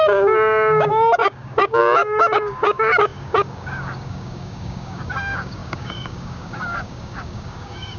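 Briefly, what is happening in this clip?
Geese honking.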